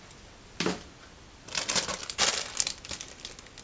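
A clear plastic bag of reindeer moss crinkling as it is picked up and handled, a run of rustles starting a little under two seconds in.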